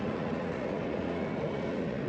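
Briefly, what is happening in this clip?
Lockheed Martin F-35B Lightning II hovering in STOVL mode: its Pratt & Whitney F135 jet engine and shaft-driven lift fan run steadily and very loudly, with a faint high whistle over the jet noise.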